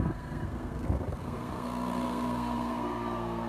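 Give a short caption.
Small outboard motor running steadily as it drives a wooden dinghy through the water.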